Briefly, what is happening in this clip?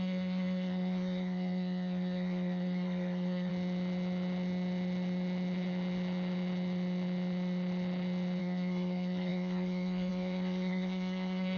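Motorcycle engine heard from on board, running at a steady cruise with an even hum.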